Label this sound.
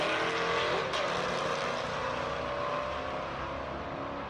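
race car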